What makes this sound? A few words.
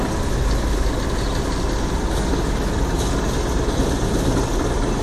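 diesel locomotive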